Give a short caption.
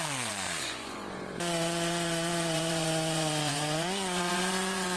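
Echo Timberwolf 59cc two-stroke chainsaw cutting into a pine trunk at full throttle, its pitch sagging and recovering as the chain loads up in the cut.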